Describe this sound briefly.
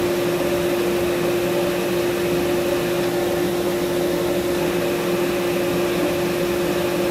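Wide-belt sander running with a steady hum and a constant tone while its conveyor carries veneered panels through.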